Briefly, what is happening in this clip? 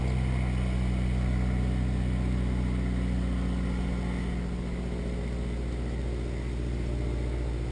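Bass boat's bow-mounted electric trolling motor humming steadily.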